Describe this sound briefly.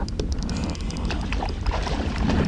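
A hooked pike splashing and thrashing at the water's surface as it is played in, with a stream of rapid clicks and crackles.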